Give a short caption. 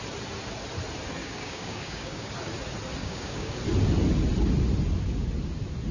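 Heavy tropical downpour pouring steadily.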